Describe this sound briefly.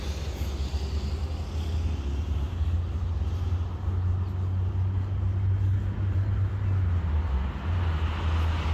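Road traffic passing.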